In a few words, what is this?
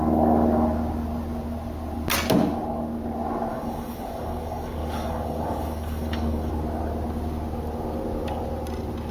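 bow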